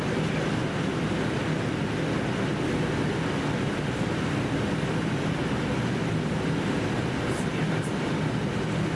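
Steady running noise inside a JR Central KiHa 75 diesel railcar under way: the diesel engine's low drone together with wheel and rail noise, even and unbroken.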